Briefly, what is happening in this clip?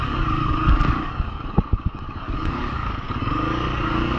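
Husqvarna FE350's single-cylinder four-stroke engine being ridden off-road, its revs rising and falling again and again as the throttle opens and closes, with a few short lulls off the throttle. Frequent sharp knocks and rattles from the bike over rough ground run through it.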